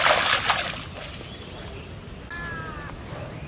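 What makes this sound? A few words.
water splashing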